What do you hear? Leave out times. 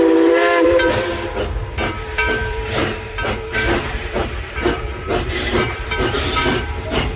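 Steam locomotive whistle blowing long blasts, several tones sounding at once.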